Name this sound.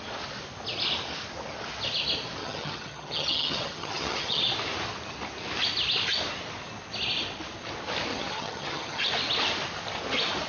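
bird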